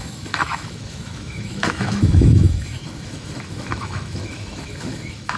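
A spoon stirring boiled potato cubes, onion and soaked pakoras in a plastic bowl: soft squelching with a few light clicks of the spoon on the bowl, and one louder squelchy stir about two and a half seconds in.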